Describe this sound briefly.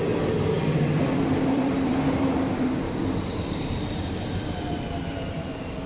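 A Regio 2N double-deck electric multiple unit runs into the platform, getting louder as it nears, with traction-motor whine and tones that slowly fall in pitch as it slows.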